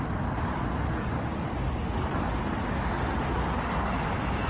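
Steady road traffic noise, an even rumble with no single event standing out.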